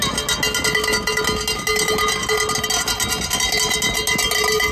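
A cowbell rung rapidly and steadily, several clanks a second on the same pitch, in cheering for the runners.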